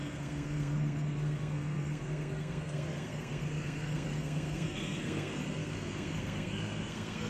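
Road traffic on a busy city street, a steady roar of passing cars. A low steady hum runs through the first half and fades out about four and a half seconds in.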